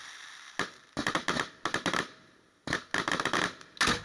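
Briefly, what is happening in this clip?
Fireworks going off in a rapid, continuous barrage of sharp cracks and bangs, with a few much louder booms among them.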